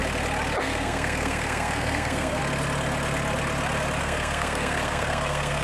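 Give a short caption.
ISEKI 5470 tractor's diesel engine running steadily at idle.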